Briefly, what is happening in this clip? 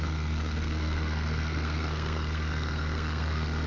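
Small high-wing plane's engine and propeller droning steadily in cruise, heard from inside the cabin.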